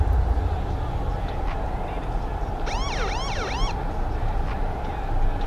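Police car siren giving short yelps, quick rising-and-falling sweeps for about a second three seconds in and again near the end, over steady road noise inside a moving car.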